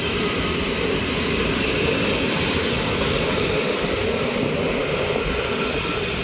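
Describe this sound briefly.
A PKP Intercity passenger train pulling out of the station, its coaches rolling past in a steady rumble and rattle of wheels on track, behind an EP07 electric locomotive.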